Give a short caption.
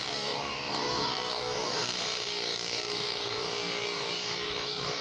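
Racing 130 cc automatic scooter engines passing at full throttle.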